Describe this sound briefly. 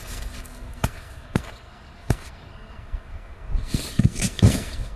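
Snow being packed by hand.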